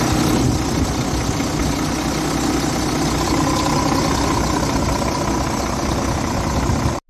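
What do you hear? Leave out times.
Scania R450's 13-litre inline-six diesel engine idling steadily.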